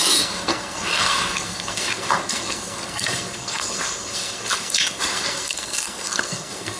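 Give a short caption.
A person chewing and biting food close to the microphone, with many small wet clicks and crunches.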